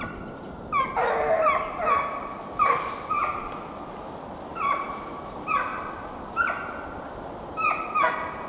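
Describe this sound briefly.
A pack of deer hounds giving mouth while running a deer.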